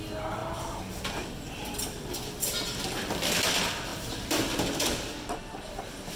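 Restaurant room noise with faint background voices, a short burst of noise about three and a half seconds in and a sharp knock just under a second later.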